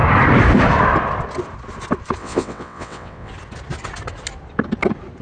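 Large adjustable spanner being worked on a tractor steering wheel's top nut: a rustle with a sharp knock about half a second in, then scattered light metal clicks and taps.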